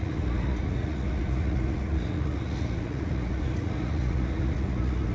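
Steady low drone of a ship's machinery, an even hum with a deep tone underneath that does not change.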